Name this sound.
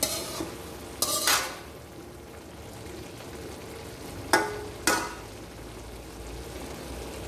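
stir-frying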